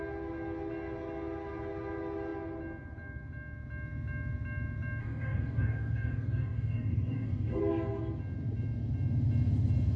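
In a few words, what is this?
train horn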